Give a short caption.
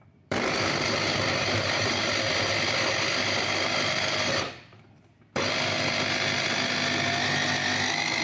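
Electric mini chopper mincing peeled garlic cloves.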